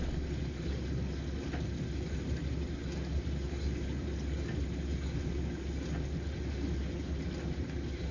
Sound effects > Objects / House appliances
A sound of dishwashed running from a distant distance. Recorded with Zoom H6 and SGH-6 Shotgun mic capsule.